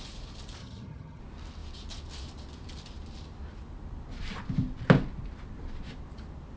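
Tulle netting being pulled off its roll and laid across a cloth-covered table, a faint rustling and handling noise. A single sharp knock about four and a half seconds in.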